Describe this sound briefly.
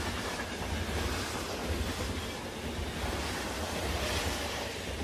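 A train passing at speed: a steady low rumble with rushing wheel-on-rail noise.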